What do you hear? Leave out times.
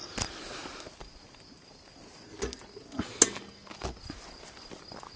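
Bicycle rolling downhill over a rough gravel track, rattling, with scattered sharp clicks and knocks, over a steady high chirring of crickets.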